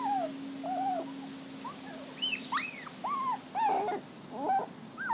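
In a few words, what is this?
puppy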